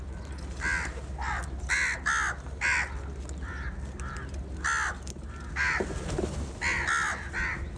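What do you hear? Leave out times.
Crow cawing repeatedly.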